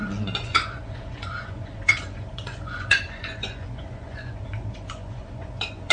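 Spoons and forks scraping and clinking against plates as several people eat, with a few sharp clinks spread through.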